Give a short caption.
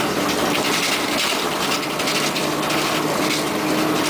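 Cabin sound of a Scania CN113ALB articulated city bus under way: the diesel engine drones, its pitch shifting up and down, over road noise, with frequent rattles and knocks from the bus body.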